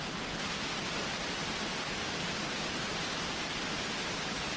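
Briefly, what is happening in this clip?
Steady, even hiss of background noise with no distinct sounds in it.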